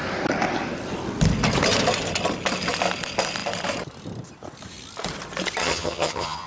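BMX crashes on a concrete skatepark: bikes clattering and skidding on the ground and riders landing hard, with the heaviest thud about one and a half seconds in and another clatter near the end.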